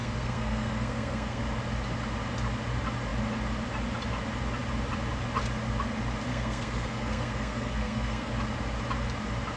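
Steady low mechanical hum of a fan or motor running, with a few faint clicks and one sharp knock just before the end.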